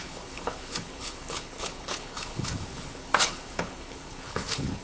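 Light, irregular clicks and knocks of a chef's knife and cut vegetable pieces on a cutting board, with a few soft thuds.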